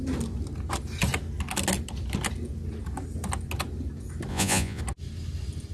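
Typing on a computer keyboard: irregular key clicks with a few louder clacks, over a low steady hum. The typing stops suddenly about four and a half seconds in.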